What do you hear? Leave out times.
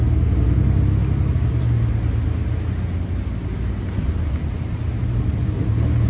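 Cabin sound of a 2016 New Flyer XN40 compressed-natural-gas bus under way.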